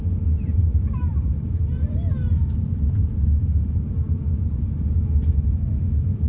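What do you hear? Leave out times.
Airliner cabin noise while the plane taxis: a steady low rumble from the engines and rolling wheels, with a steady hum. A few short high rising squeals sound over it.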